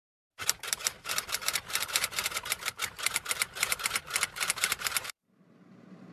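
A fast, irregular run of sharp clicks like typing on keys, several a second, starting about half a second in and stopping abruptly just after five seconds.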